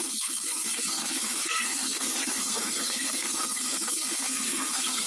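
Sweet appam batter balls deep-frying in hot oil in a kadai: a steady sizzle of oil bubbling around them. One light tap sounds about one and a half seconds in.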